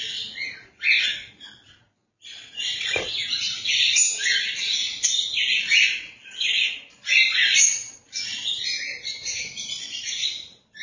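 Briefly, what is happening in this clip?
Cockatiels chirping and calling in quick strings of short, high notes, with a few brief pauses.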